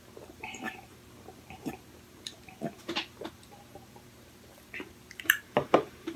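Soft sips, swallows and wet lip smacks of a person drinking sparkling water from a small glass: a scatter of small mouth clicks, with a few louder ones about five seconds in.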